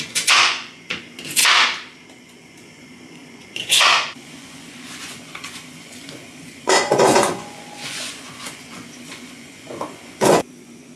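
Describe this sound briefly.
Kitchen knife chopping a daikon radish into chunks on a plastic cutting board.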